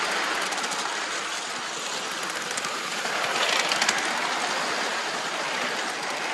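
Van Brocklin-built 3.5-inch gauge live steam locomotive running along the track: a steady rushing noise of the working engine and wheels on rail. It gets louder with a few sharp clicks about three and a half seconds in.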